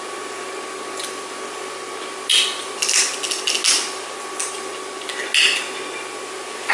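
Crab shell being cracked and picked apart by hand: a series of short, sharp cracks and snaps, irregularly spaced, with the loudest pair near the end.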